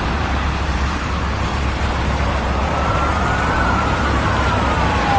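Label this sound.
siren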